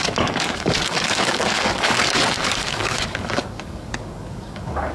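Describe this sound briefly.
Crinkling and rustling of something being handled.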